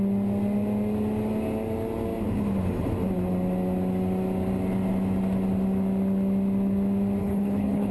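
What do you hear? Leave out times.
BMW M3 E36's 3.0-litre straight-six engine running hard on track, heard from inside the cabin.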